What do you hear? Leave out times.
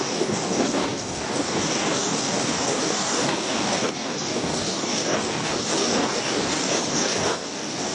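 Wind rushing over the microphone of a camera riding on a moving motorcycle: a steady noise that rises and dips a little, with the bike's running and road noise buried under it.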